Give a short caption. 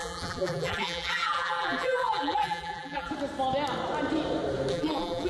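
Several young players' voices talking and laughing over one another, echoing in a large hall, with a few thuds of a volleyball being played.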